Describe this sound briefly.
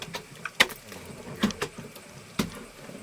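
Ice climbing tools and crampons striking the ice of a frozen waterfall.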